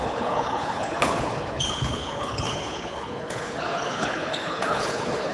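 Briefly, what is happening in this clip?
Badminton rally: repeated sharp racket strikes on the shuttlecock and short sneaker squeaks on the gym floor, echoing in a large hall, over a steady murmur of voices.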